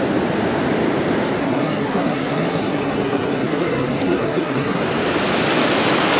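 Steady rush of ocean surf breaking and washing up the beach, with wind buffeting the microphone; the hiss of the wash grows a little brighter near the end.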